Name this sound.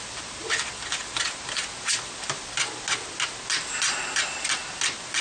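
stirring fork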